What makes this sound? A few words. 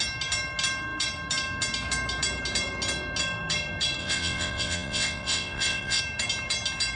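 train horn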